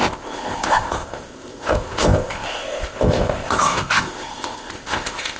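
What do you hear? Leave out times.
Irregular clicks and knocks of a plastic clamp-on canvas handle with a wire loop being worked onto a canvas's wooden stretcher bar.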